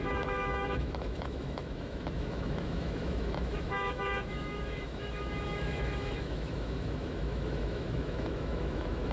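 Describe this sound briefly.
Steady low engine and road rumble from a vehicle driving in heavy traffic.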